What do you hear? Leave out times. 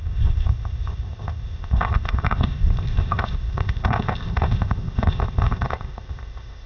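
Vehicle's tires and suspension on a rocky dirt road, heard from inside the cabin: a low rumble with frequent knocks and rattles as the tires roll over the rocks.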